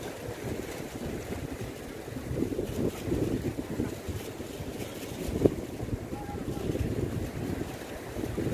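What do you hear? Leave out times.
Wind buffeting the microphone at the seashore.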